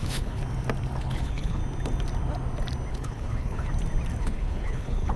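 Wind rumbling on the microphone over water lapping against a plastic kayak hull, with a few light clicks and knocks scattered through.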